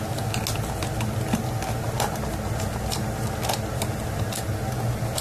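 Phillips screwdriver working screws out of a smart power strip's casing: scattered small clicks and ticks, with a few close together near the end.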